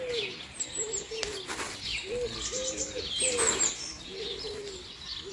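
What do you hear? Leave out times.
Small birds chirping and singing in woodland.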